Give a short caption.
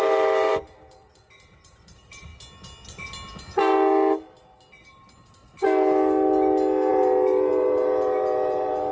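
Railroad crossing warning bell ringing steadily while an Amtrak Capitol Corridor passenger train's horn sounds the grade-crossing signal: long, long, short, long.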